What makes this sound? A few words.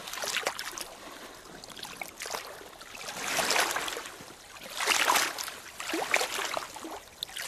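lake waves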